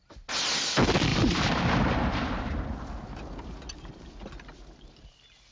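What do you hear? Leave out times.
A black-powder field cannon firing.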